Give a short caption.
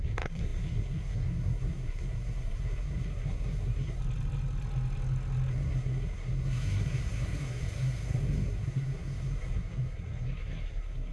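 Light bush plane's piston engine and propeller running steadily through a low approach and landing rollout, heard close up from a camera under the wing.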